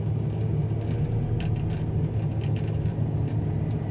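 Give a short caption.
Heavy loader's engine running under load while carrying a pickup truck on its forks.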